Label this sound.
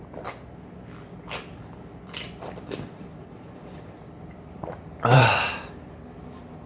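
breath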